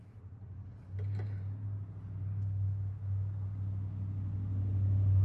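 A motor vehicle's engine running, heard as a low steady hum that comes in about a second in and grows louder.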